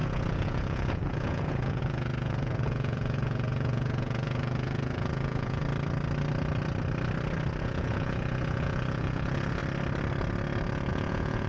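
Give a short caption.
Go-kart engine heard from the driver's seat at racing speed, its pitch rising and falling with the throttle through the corners.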